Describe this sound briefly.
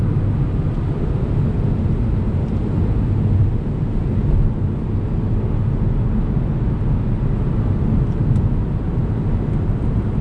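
Cabin road noise of an Opel Corsa-e electric hatchback driving at speed: a steady low rumble of tyres on asphalt, with no engine note.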